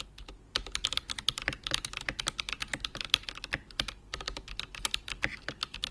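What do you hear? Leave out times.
Typing on a CannonKeys Satisfaction75 mechanical keyboard with Holy Panda tactile switches, a brass plate and PBT keycaps. Keystrokes come in a fast, steady stream, with a few short pauses.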